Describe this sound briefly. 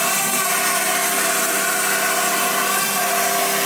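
Roland MDX-540 CNC milling machine cutting a foam block: a steady spindle whine over the hiss of the cutter chewing foam.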